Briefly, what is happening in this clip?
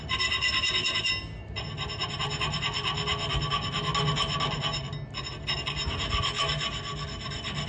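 Small hand file rasping back and forth across the steel threaded tip of a fork cartridge rod, smoothing a raised ridge on the thread.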